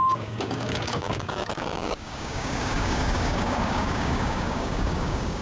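A short high beep, about half a second long, then crackling tape-static glitches that cut off sharply into heavy rain with the low rumble of a Jeep's engine.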